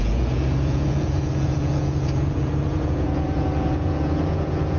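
Diesel engine of a Kato NK-200H truck crane running steadily, heard from inside the operator's cab. Its tone shifts about half a second in and then holds steady.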